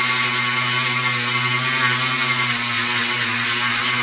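Handheld rotary tool running steadily with a polishing wheel buffing bare zinc diecast metal: a constant motor whine over an even hiss. It is the final once-over polish that leaves the zinc shiny.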